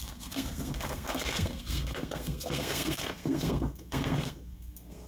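Paper rustling and crinkling as pages or sheets are handled, in a run of irregular soft crackles that die down near the end.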